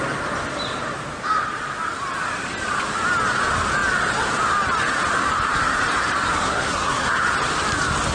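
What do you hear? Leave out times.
A flock of birds calling, many short calls overlapping in a continuous chatter.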